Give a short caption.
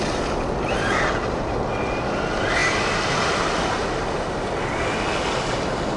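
Electric motors of Traxxas TRX-4 Sport RC crawlers whining on and off.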